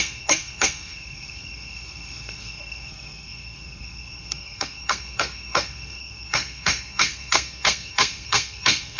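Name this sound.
hammer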